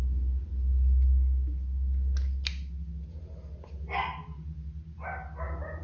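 A dog barking: one bark about three and a half seconds in, then a quick run of short barks near the end. Before that, a low rumble and two sharp clicks about two seconds in.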